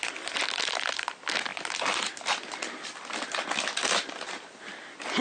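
Packaging of a blind-box vinyl figure crinkling and rustling as it is opened and handled, in loud spells with short pauses.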